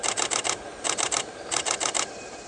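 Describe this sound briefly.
Camera shutter firing in continuous-burst mode.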